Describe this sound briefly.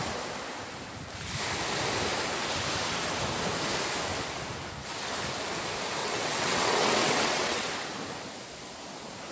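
Small ocean waves breaking and washing up a sandy beach.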